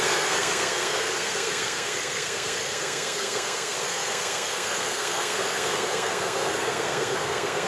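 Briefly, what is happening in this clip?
Ocean surf breaking and washing up a sandy beach in a continuous rush.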